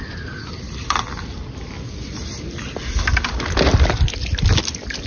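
Lake water splashing and sloshing as a landing net scoops a hooked fish and is lifted out, loudest between about three and four and a half seconds in.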